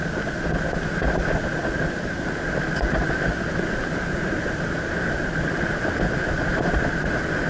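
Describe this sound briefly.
Mountain bike ridden over a forest trail: tyres on dirt and the bike rattling and knocking over bumps.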